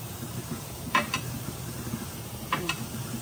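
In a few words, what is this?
metal clinks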